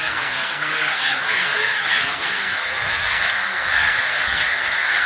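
A large colony of grey-headed gulls calling all at once: a dense, steady chorus of many overlapping cries with no break.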